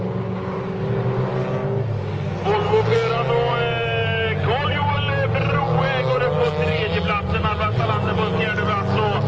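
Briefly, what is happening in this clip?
Several race cars on a dirt track with their engines revving hard.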